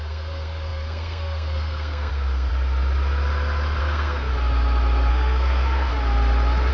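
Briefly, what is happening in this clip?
Lifted UAZ Patriot SUV on aired-down off-road tyres climbing through deep snow toward the microphone. The engine works under load and grows louder, with a whine that wavers in pitch.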